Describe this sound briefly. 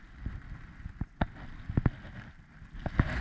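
Kayak paddle strokes dipping and splashing in moving river water, with wind buffeting the microphone.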